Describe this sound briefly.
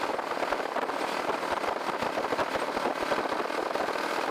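Motorcycle engine running steadily at road speed, heard from the handlebars, mixed with a steady rush of wind and road noise.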